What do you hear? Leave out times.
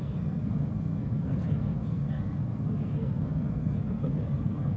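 Airliner cabin noise in flight: a loud, steady low roar of engines and rushing air, with faint voices of other passengers underneath.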